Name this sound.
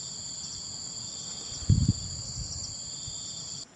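insects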